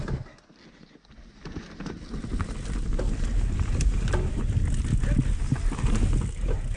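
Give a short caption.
Hardtail mountain bike clattering over a rough trail: a constant stream of small knocks and rattles over a low rumble.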